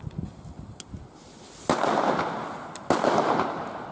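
Funkelpetarden (sparkling petard firecrackers) going off on a street: a few small pops, then two sharp bangs a little over a second apart, each trailing off over about a second.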